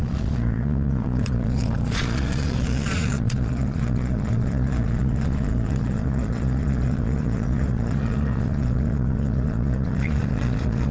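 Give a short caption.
A boat engine running steadily.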